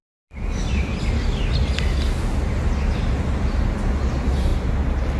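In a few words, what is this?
wind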